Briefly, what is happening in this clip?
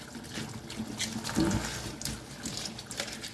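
Kitchen tap running onto lettuce leaves held under the stream over a plastic colander, as hands rub each leaf clean. Louder splashes come now and then as leaves are turned and shaken in the water.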